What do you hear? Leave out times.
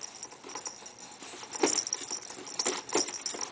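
Striped cloth ball toy rattling and jingling in irregular bursts as a baby kicks and bats it, with soft rustling and bumping against the bouncer seat.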